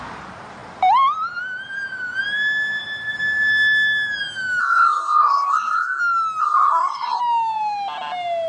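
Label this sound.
siren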